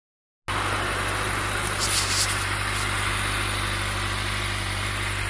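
2013 Kawasaki Ninja 600's inline-four engine idling steadily on its stock exhaust, coming in just under half a second in.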